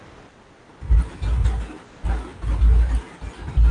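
Computer keyboard typing: an irregular run of muffled keystroke thuds with faint clicks, starting about a second in.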